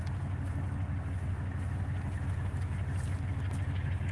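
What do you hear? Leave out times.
Owego Hartford Railway diesel locomotive approaching, its engine a steady low rumble that grows louder.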